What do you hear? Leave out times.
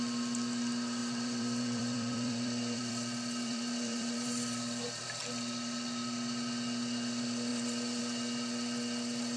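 Electric potter's wheel running with a steady motor hum while wet hands press and slide on the spinning clay to center it, adding a watery swish.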